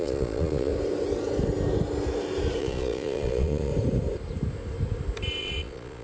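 Hydraulic pump of an RC Liebherr 970 model excavator running with a steady hum while the boom and bucket move. The hum eases off about four seconds in, over an uneven low rumble.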